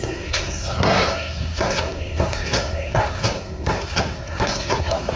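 Lump of clay being wedged by hand on a board on the floor: irregular dull thuds as it is pushed and slapped down, the loudest about a second in.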